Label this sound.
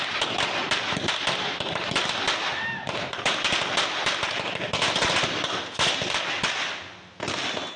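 firecracker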